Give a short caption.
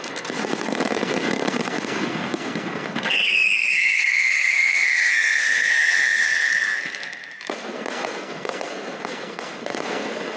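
Daytime colored-smoke fireworks crackling and popping in dense, rapid volleys.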